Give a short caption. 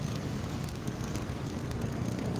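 Motorbike engine running steadily while riding along a paved road, with road and wind rumble.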